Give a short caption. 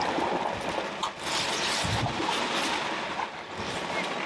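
Sailboat under way: a steady rush of water and wind along the hull and rigging.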